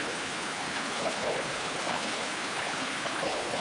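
Steady rush of water running down a steep paved street, water released from a channelled mountain stream to wash it, with stiff push brooms scrubbing the wet surface.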